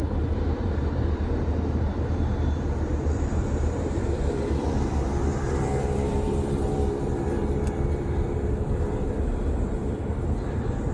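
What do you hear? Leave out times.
Steady low rumble of a car driving on an expressway: tyre and wind noise.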